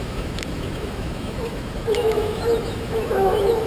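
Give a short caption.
Hounds giving tongue far off on a wild boar's trail.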